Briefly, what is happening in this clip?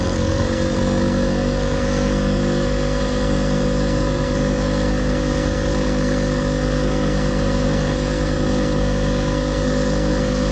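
Hirth F-23 two-stroke twin engine of a Quicksilver MX Sport ultralight running at low power while taxiing.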